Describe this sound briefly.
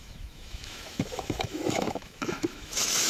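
A sharp click and a few light knocks of handling.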